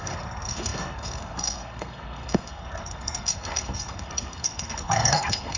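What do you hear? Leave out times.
Two Great Danes play-fighting on grass: scuffling and rustling as they wrestle, with a few short whines and yips.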